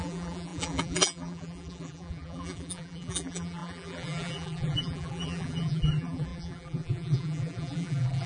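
Flat steel plate parts clinking and tapping against each other as they are handled and fitted together, with a sharp clink about a second in and a few lighter clicks around three seconds in, over a steady low hum.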